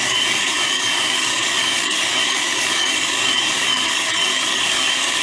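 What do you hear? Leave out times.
Countertop blender motor running at high speed, liquefying aloe vera gel with a little water.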